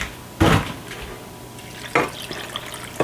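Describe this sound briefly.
Water poured from a stainless steel container into a stainless steel pot, with sharp metal clinks and knocks as the container is handled.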